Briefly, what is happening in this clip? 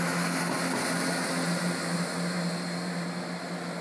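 CrossCountry Class 170 Turbostar diesel multiple unit moving away, its underfloor diesel engines giving a steady hum that fades as the train recedes.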